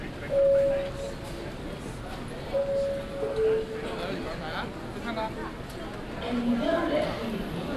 dubai, airport, transit zone
inside the airport transit zone at the luggage check
international soundmap - topographic field recordings and social ambiences